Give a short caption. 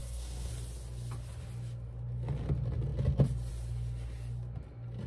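Hands rubbing and scraping cleaning powder on a sponge, with a few louder knocks of handling, over a steady low hum.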